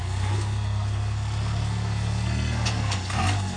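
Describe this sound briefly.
Lifted Jeep rock crawler's engine running at low revs as it crawls over rocks, its pitch dipping and rising again and again as the throttle is worked.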